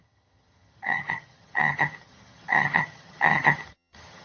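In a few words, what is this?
frog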